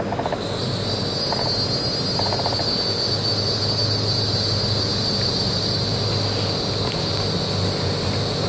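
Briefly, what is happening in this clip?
Insects calling outdoors.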